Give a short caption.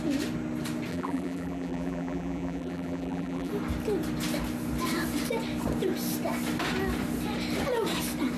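Panasonic microwave oven running with a steady hum while microwave popcorn heats. A few isolated sharp pops of the first kernels are scattered through it.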